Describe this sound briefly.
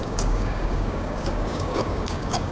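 Close-miked chewing of raw cabbage and instant fried noodles: a steady run of crisp, irregular crunches.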